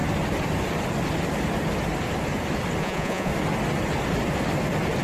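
Steady rain falling on a puddled yard and garden plants: an even hiss that keeps a constant level without let-up.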